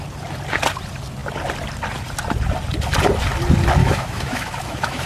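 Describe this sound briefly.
Muddy ditch water sloshing and splashing as people wade and dig, with scattered splats and knocks from a hoe working the mud.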